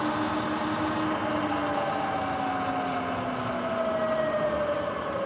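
Sur-Ron X electric dirt bike under way: a thin motor and drivetrain whine over tyre and wind noise, the whine sliding slowly down in pitch as the bike eases off.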